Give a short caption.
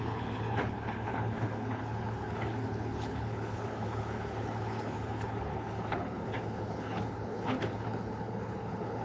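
Hydraulic excavator's diesel engine running steadily, with scattered sharp cracks and snaps over it.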